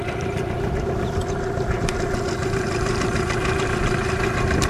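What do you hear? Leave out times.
15 hp Yamaha outboard motor pushing a small aluminium boat, running steadily.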